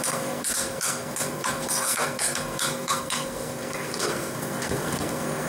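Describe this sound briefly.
A spoon stirring salt into thick strained yogurt in a small bowl.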